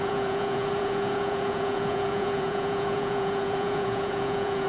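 SMTW H163 plain cylindrical grinder running with its table traversing at about its slowest feed rate: a steady machine hum with one strong steady mid-pitched tone over an even hiss.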